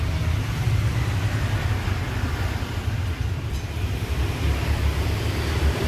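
Stone pestle rubbing and grinding a thick, wet sauce paste in a wide stone mortar, over a steady low rumble.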